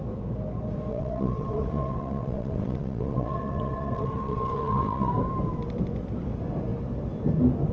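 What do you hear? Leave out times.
Train running gear rumbling steadily, heard from inside a passenger car of a moving train.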